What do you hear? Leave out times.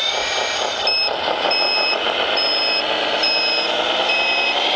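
Large-scale RC construction vehicle running, its engine sound rising and falling in pitch.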